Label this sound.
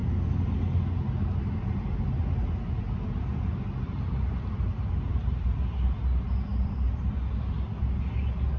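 road traffic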